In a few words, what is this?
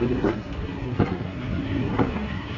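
steam train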